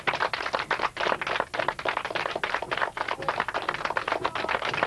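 Several people clapping their hands, a dense run of irregular claps.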